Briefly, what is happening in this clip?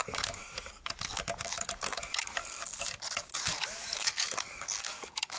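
Vintage film camera mechanisms worked by hand: many sharp shutter and lever clicks at irregular spacing.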